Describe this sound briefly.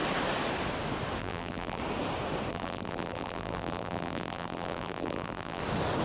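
Small surf breaking and washing up a sandy beach.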